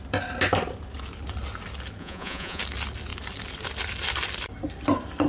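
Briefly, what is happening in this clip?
A metal fork clinking against a glass bowl as raw egg and instant noodles are mixed.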